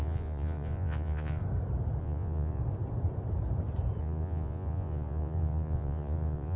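Steady chorus of insects, a continuous high buzzing, over a low rumble.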